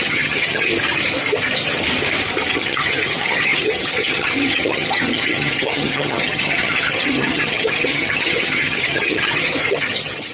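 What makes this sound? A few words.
water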